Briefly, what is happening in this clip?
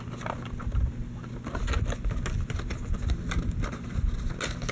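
Cardboard light-bulb box being opened and handled by hand: its flaps and cardboard insert rustle, scrape and click.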